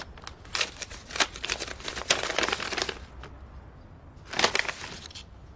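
A paper envelope being torn open and rustled by hand: a run of rips and crinkles from about half a second in for a couple of seconds, then another short rustle near the end.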